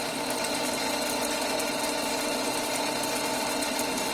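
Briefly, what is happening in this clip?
Centre lathe running at a steady speed while the cutting tool takes a turning pass along the workpiece to bring its diameter down to 34 mm.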